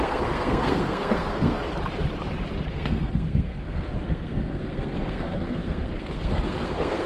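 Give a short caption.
Small waves lapping and washing against shoreline rocks, a steady uneven wash, with wind buffeting the microphone.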